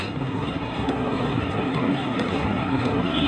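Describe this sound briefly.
Paperboard retail box being opened by hand.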